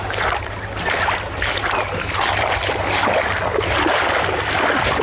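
Shallow stream water splashing and gurgling: a busy, irregular run of small splashes.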